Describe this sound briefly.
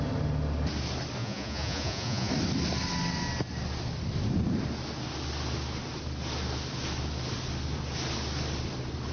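Motor cruiser running across open water: a steady low engine drone under the rush of water along the hull and wind buffeting the microphone.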